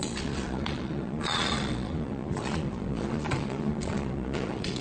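Paper rustling and light ticks as a booklet is handled and its pages turned, with one longer rustle about one and a half seconds in, over a faint steady low hum.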